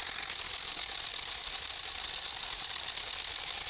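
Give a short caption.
Brother garter carriage running steadily along the knitting machine's needle bed as it casts off the stitches.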